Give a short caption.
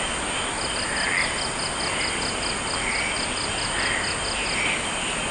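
Chorus of insects such as crickets: a steady high-pitched shrill, a pulsed trill that starts and stops several times, and scattered short chirps lower down.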